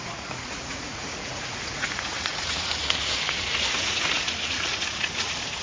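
Small waves lapping and splashing against a half-submerged rock: a steady hiss with many small ticks, swelling a little around the middle.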